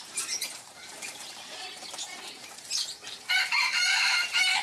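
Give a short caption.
A flock of racing pigeons jostling and feeding on a wire-mesh cage floor: wings flapping, with scattered sharp clicks and taps.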